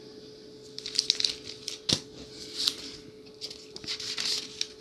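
Scattered clicks and rustles of an AA Arms AP9 9mm pistol being handled, starting about a second in, with one sharp click about two seconds in.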